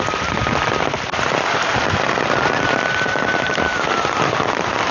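Heavy rain falling steadily, with many sharp individual drop hits close by.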